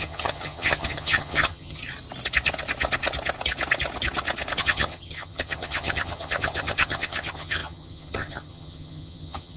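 A fork beating raw eggs with minced pork and glass noodles in a glass bowl: rapid, rhythmic clicking and scraping of the fork against the glass. It eases off about seven and a half seconds in, leaving a few single taps.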